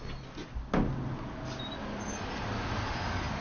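Road traffic passing on a city street, a vehicle going by close at hand, with one sharp knock about half a second in as the door is pushed open.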